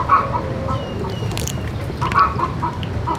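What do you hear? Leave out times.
Chickens clucking in short repeated notes in the background, with occasional sharp clicks and cracks of crab shell being broken apart and eaten.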